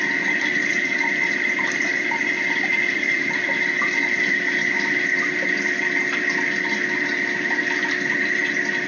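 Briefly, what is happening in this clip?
Steady rush and trickle of moving water from a reef aquarium's pumps and circulation, with a steady high tone over it and small scattered drips.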